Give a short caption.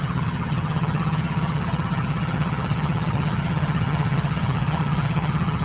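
Woodland Mills HM130MAX Woodlander portable sawmill's gas engine idling steadily, with no cut being made.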